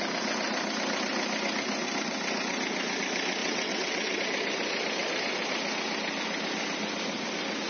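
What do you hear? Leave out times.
Mahindra 575 DI tractor's four-cylinder diesel engine running steadily, driving a water pump through its PTO shaft.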